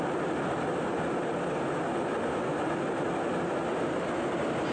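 Steady cabin noise of a KC-135 tanker in flight, heard from inside the boom operator's compartment: a constant rush of airflow and engines.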